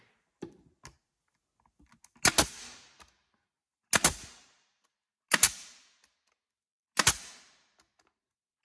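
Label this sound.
stapler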